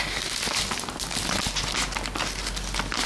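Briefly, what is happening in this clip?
Paper envelope being cut open with a folding pocket knife and handled, the paper crinkling and rustling in a run of irregular crackles.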